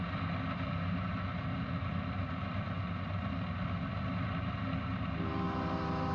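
Steady low rumble with a hiss of rain throughout. About two-thirds of the way in, the approaching freight train's lead locomotive, a GE ES44AC diesel, starts sounding its multi-chime air horn in one long held blast.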